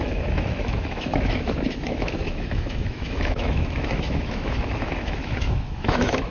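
Commencal Meta mountain bike rolling down a dirt forest trail: wind buffeting the microphone and the tyres rumbling over the ground, with clicks and rattles from the bike over bumps. A brief louder noise about five and a half seconds in.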